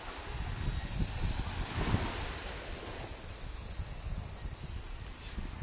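Small shore waves breaking and washing up the sand at the water's edge, with wind rumbling on the microphone. The surf swells loudest about two seconds in, and there is a short thump near the end.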